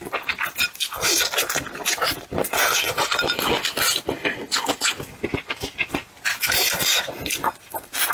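Close-miked, wet chewing, sucking and lip-smacking on braised chicken feet, as a string of irregular clicks and slurps.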